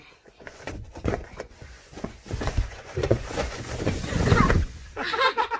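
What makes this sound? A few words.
cardboard slide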